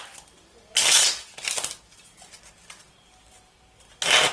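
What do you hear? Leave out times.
A deck of tarot cards being shuffled by hand.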